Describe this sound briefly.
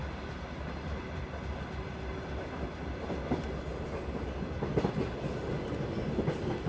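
A train running on the rails: a steady rumble with the clickety-clack of wheels over rail joints and irregular knocks.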